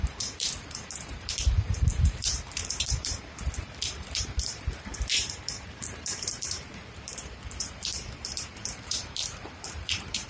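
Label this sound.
dripping water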